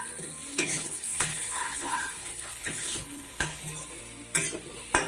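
A spatula stirring and scraping kohlrabi pieces and fried dried fish around a steel kadai, with several sharp clicks of the spatula against the pan over a steady frying sizzle.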